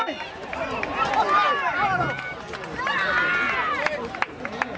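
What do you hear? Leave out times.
Several voices shouting and calling out at once from the sideline of a rugby league game.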